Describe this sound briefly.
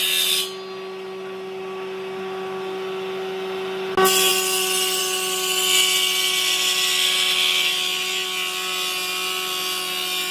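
An electric power tool running steadily at one pitch while working wood, with a harsh contact noise over the motor's hum.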